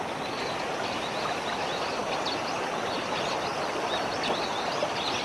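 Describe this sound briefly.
Shallow river water flowing steadily over a rocky riffle: a constant rush with small trickling splashes.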